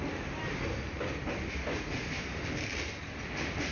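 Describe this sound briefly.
Passenger train running over the Pamban railway bridge, heard from an open carriage window: a loud, steady rumble of wheels on the rails with scattered irregular clicks.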